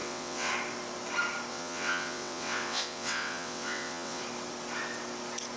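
Small metal parts of a mechanical diesel injector being handled and taken apart by hand, giving a few sharp metallic clicks and soft handling noises, over a steady low shop hum.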